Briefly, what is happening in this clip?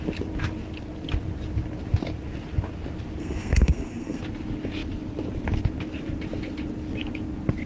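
Light, scattered clicks and patter of puppies' paws and claws on a hard wooden floor.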